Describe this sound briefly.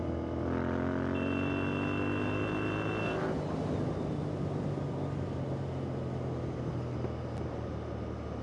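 Royal Enfield motorcycle's engine running at a steady cruise, heard from the rider's seat with wind rushing over the microphone.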